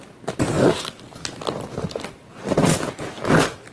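Packaging being pulled open by hand: irregular crinkling and tearing of wrapping and tape, in uneven bursts about half a second in and again around two and a half seconds in.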